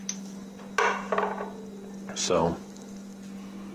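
A sharp knock about a second in as a small hard object is set down on a table top, followed by a short ringing rattle. A couple of faint clicks come just before it.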